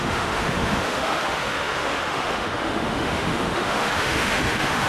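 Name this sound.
wind noise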